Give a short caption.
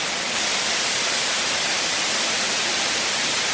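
Steady, unbroken rushing of the Kravica waterfall on the Trebižat river, many streams of water pouring over tufa cascades into the pool below.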